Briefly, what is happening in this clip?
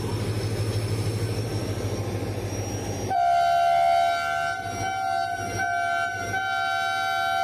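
HGMU-30 diesel-electric locomotive running with a low steady drone as it pulls slowly past.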